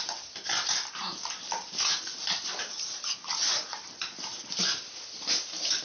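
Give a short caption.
Two dogs play-fighting face to face ("biteyface"), one of them a basenji: a quick, irregular run of snapping and scuffling.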